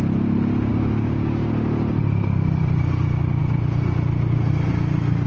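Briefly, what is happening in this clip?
Honda Forza 300 scooter's single-cylinder engine running loud while cruising, its exhaust pipe cracked.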